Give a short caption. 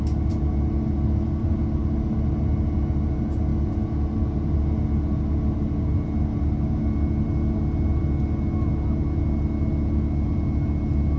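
Cabin noise of an Airbus A330-900neo climbing after takeoff: a steady low rumble from its Rolls-Royce Trent 7000 engines, with a few constant hums over it.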